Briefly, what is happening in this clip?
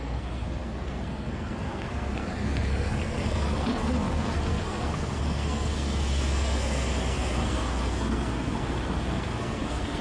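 Wind buffeting the microphone.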